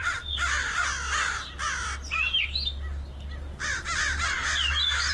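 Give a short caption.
Birds calling in overlapping runs of harsh, caw-like calls, with a few short rising chirps, over a low steady hum.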